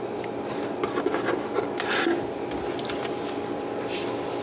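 Light kitchen handling noises: a few soft taps and one sharp click a little over two seconds in, over a steady low background hum.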